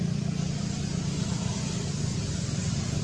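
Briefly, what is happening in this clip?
Steady low rumble of an engine running.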